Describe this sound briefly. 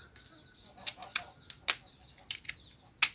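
Scattered sharp clicks and light scrapes of a knife peeling and cutting a raw sweet potato by hand. Chickens cluck faintly.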